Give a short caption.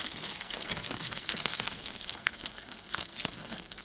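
A lop-eared rabbit chewing nasturtium leaves and stems close up.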